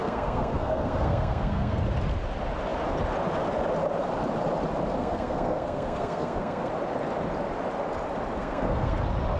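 Steady rushing noise of a motorboat on open water, wind and water against the hull, with a low rumble that eases off in the middle and comes back near the end.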